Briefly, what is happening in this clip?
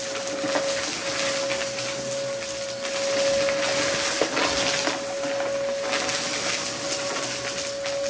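VacMaster vacuum cleaner running with a steady motor whine, sucking up crunchy debris from under a rug, with several short crackling bursts.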